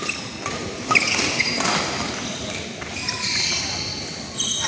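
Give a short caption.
Badminton being played in a large indoor hall: rackets hitting the shuttlecock and players' feet thudding on the court, with voices in the background.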